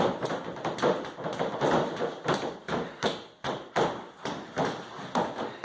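Bare fists slapping and thudding into a freestanding body opponent bag (a padded torso dummy on a weighted base) in a rapid, uneven run of punches, about two to three a second.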